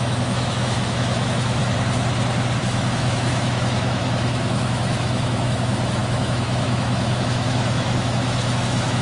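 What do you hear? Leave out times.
Oil drilling rig's heavy diesel engines and machinery running steadily: a loud, constant drone with a strong low hum that does not change.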